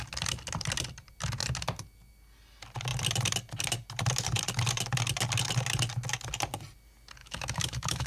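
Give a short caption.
Fast touch-typing on Topre-switch HHKB keyboards in three bursts.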